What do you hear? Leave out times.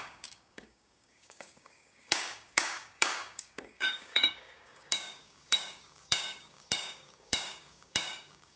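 Hand hammer forging a red-hot steel blade on an anvil.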